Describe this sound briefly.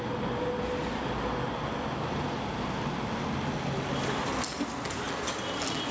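Busy street ambience.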